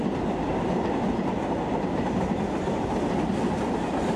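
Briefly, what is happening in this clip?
Empty freight flat wagons rolling past close by, a steady loud rush of wheel-on-rail noise.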